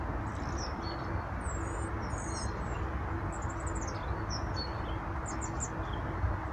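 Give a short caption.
Small songbirds chirping and calling in quick, high notes throughout, over a steady outdoor background hiss.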